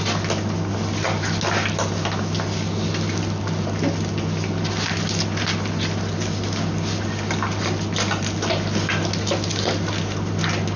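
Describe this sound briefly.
Flat-coated retriever puppy chewing and worrying a toy octopus.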